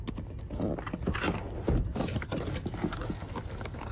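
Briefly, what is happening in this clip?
A cardboard box being handled and opened.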